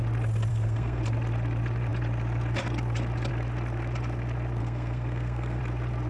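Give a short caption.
Excavator's diesel engine running under load with a steady low drone. Scattered sharp cracks and crunches come from the bucket digging and breaking up soil.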